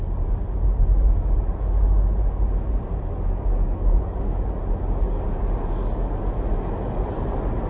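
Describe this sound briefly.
Tornado wind rushing steadily: a deep, even rumbling noise with no distinct tones or rhythm.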